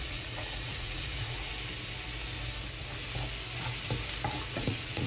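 Minced garlic sizzling in hot olive oil in a frying pan, with chicken deep-frying in oil alongside, a steady hiss. From about three and a half seconds in, a wooden spatula stirs the garlic, adding light taps against the pan.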